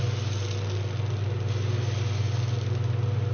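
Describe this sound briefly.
A steady low hum, over which appam batter sizzles and crackles faintly as it cooks on a hot nonstick pan while the pan is swirled.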